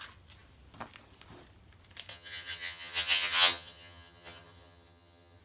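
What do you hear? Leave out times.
Velcro wrist strap of a goalkeeper glove being pulled open and refastened.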